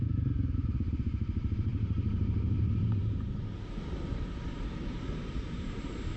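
Car-wash pressure washer running: a rapid low pulsing from the pump, with the hiss of the water jet spraying onto a dirt bike growing from about three and a half seconds in.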